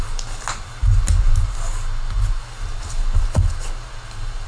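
Trading cards being handled and sorted by hand: a few light clicks and soft rubs, with occasional low knocks against the table.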